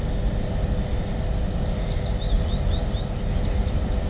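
A small bird chirps a quick run of short high notes over a low steady rumble. A faint steady hum comes from a distant freight train approaching along the line.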